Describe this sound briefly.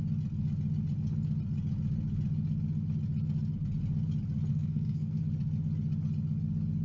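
Ford Mustang V8 idling steadily.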